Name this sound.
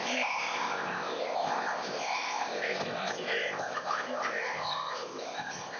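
chatter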